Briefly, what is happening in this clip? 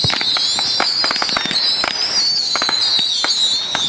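Fireworks going off.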